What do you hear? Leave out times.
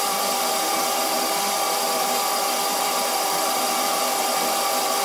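Metal lathe running with a cast iron casting spinning in a four-jaw chuck, a steady machine whine made of several held tones.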